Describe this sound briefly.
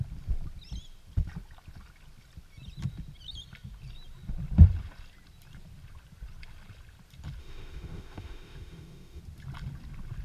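A wooden paddle working a bamboo-framed canoe with water splashing at each stroke. A few sharp knocks stand out.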